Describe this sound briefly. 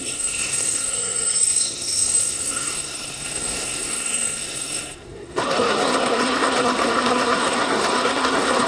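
Bandsaw running and cutting through walnut handle blanks, heard in short edited clips.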